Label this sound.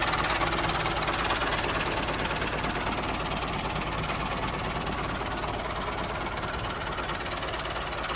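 tractor engine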